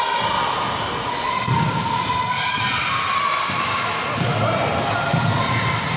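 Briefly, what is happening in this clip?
Basketball bouncing on a hardwood gym floor in live play, with players' and spectators' voices ringing around the large hall.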